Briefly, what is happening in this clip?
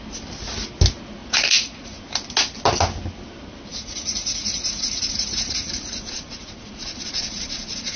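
Felt-tip marker nib scratching across paper in short strokes while colouring in a small stamped gnome's cap.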